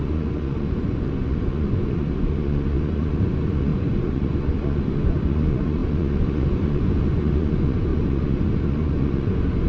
sand martins under the cliff ... colony ... one point stereo mic to minidisk ... background noise of waves ... dogs ... voices ...